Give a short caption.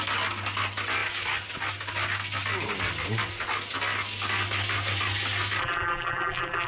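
Electric concrete mixer running: a steady motor hum under the continuous clatter of concrete and gravel churning in the turning drum.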